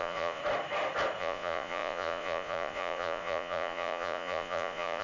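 Large-scale model steam train running along its track, heard from a car riding in the train, with an even beat of about three pulses a second over a steady running noise.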